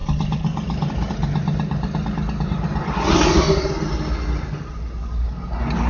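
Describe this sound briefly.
Motor scooters and motorcycles running in slow traffic.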